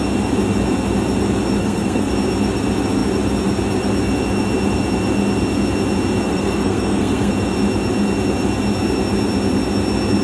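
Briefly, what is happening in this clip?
Arçelik 5083 front-loading washing machine running steadily through its wash, the motor humming with a thin high whine as the drum turns the laundry in sudsy water.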